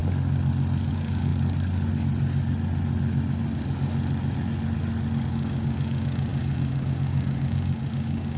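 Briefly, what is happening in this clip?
An engine running steadily at idle, an even low hum that holds through the whole stretch.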